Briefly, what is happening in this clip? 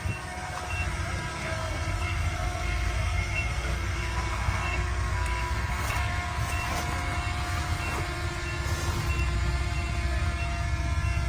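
Komatsu D20P crawler dozer's diesel engine running steadily under load as it pushes wet soil.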